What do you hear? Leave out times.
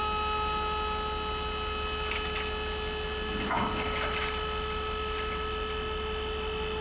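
International 4300 truck running flat out with a steady high drivetrain whine.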